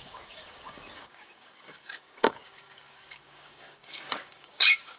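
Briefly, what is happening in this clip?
A kitchen knife being sharpened by stroking it quickly along the blade of a cleaver.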